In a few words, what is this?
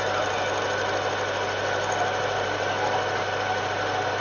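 metal lathe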